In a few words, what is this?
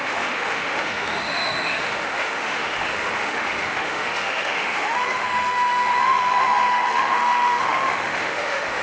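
audience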